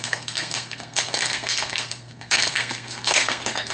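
A foil Pokémon booster pack wrapper crinkling in the hands as it is opened. The crackles come in irregular bursts and get louder a little past halfway.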